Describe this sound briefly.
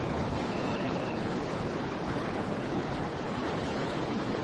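Drain water pouring over a stepped concrete outfall and splashing into a stream below: a steady rush of falling water.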